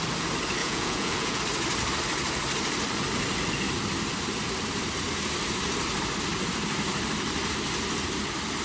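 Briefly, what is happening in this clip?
WashTec SoftCare² Pro rollover car wash running mid-cycle: its machinery gives a loud, steady rushing noise without a break.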